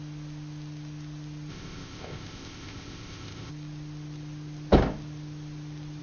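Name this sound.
car trunk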